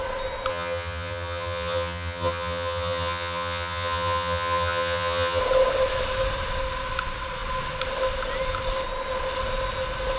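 Wind buffeting the microphone of a paraglider pilot's helmet or harness camera in flight, with a steady high-pitched whine under it. A single sharp knock about two seconds in.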